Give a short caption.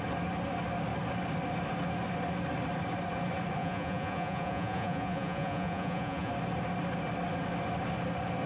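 Steady mechanical drone of commercial kitchen equipment running, a constant hum holding several fixed tones.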